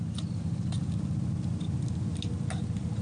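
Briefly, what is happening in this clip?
Small boat engine running steadily at idle, with a fast, even low pulse. A few light clicks sound on top of it.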